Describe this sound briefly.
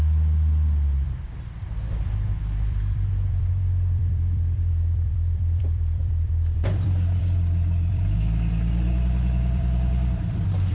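Continuous low rumble of a car on the road.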